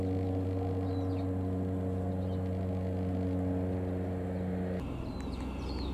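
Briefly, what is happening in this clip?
Steady electrical mains hum, a low buzz with several even overtones, from the running 250 W sodium streetlight's ballast and the electromechanical kWh meters.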